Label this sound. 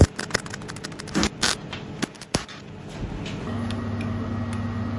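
cordless drill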